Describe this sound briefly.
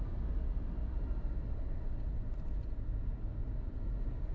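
Steady low road rumble heard from inside a moving car.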